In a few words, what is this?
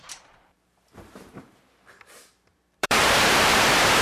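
static noise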